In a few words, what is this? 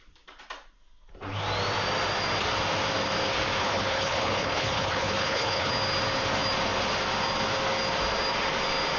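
vacuum cleaner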